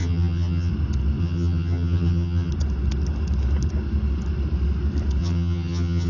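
Boat engine running steadily at low trolling speed, a constant low rumble, with scattered light ticks over it.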